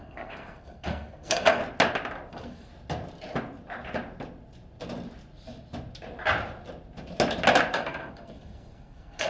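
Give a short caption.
Table football game in play: the hard ball knocking against the plastic figures and the table's sides, with rods slammed and spun. Irregular sharp knocks and thuds, often two or three in quick succession.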